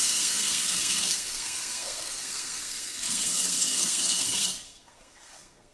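Water running from a kitchen faucet into a drinking glass. It is louder at first and again near the end, softer in between, and is shut off about four and a half seconds in.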